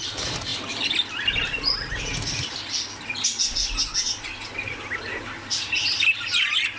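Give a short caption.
A breeding flock of budgerigars chattering and warbling without pause, many birds at once, full of short overlapping chirps and squawks: the courtship chatter of budgies in breeding condition.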